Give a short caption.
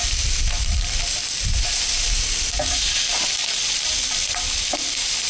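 Raw seasoned chicken wings sizzling on the hot grill plate of a Cadac Carri Chef 2 gas grill on a low flame, with light taps and clicks as each wing is laid down.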